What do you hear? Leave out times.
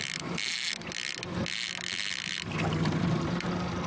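Fishing reel whirring in repeated short bursts while a big chinook salmon is fought on the line, over the steady hum of the boat's engine running.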